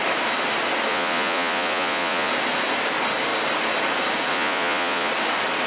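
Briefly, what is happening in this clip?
Diesel fuel rushing from a truck-stop pump nozzle into a semi truck's fuel tank: a loud, steady hiss.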